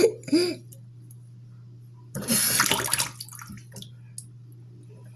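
A hand splashing and sloshing standing water in a bathroom sink basin that won't drain because it is clogged with wet toilet paper. One main burst of splashing lasts about a second, around halfway through.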